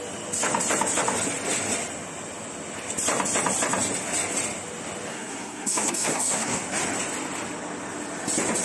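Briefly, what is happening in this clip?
Automatic corrugated partition assembling machine running in a steady cycle.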